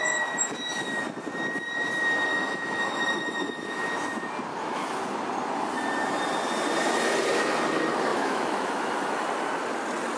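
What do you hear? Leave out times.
Volvo heavy-haulage truck and low-loader trailer approaching and passing close, a loud steady rumble of engine and heavy road noise mixed with passing traffic.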